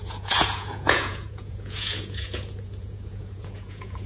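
Two sharp plastic snaps about half a second apart early on, as a small plastic slime container is handled and opened, followed by a softer brush of plastic near the middle.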